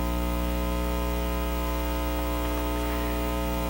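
Steady electrical mains hum: a low, even buzz with many higher tones stacked above it, unchanging throughout.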